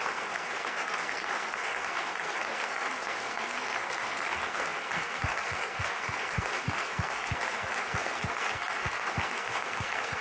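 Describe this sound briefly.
Long, steady applause from a hall full of people, with individual claps standing out.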